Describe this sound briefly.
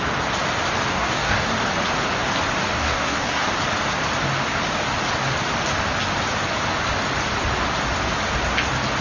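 Steady rain falling on leafy potted plants, an even hiss of drops with no break.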